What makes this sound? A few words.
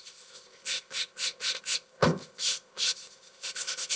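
nail buffer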